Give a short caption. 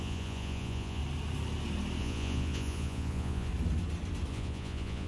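Diesel engine of a Mercedes-Benz OH 1526 coach running at low revs, a steady low drone, as the coach rolls slowly past and pulls up a ferry's loading ramp.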